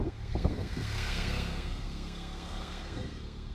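BMW F850GS motorcycle with its parallel-twin engine coming along the road and passing close by. A rushing sound swells to a peak about one and a half seconds in, with the engine's steady hum beneath, and the sound cuts off abruptly at the end.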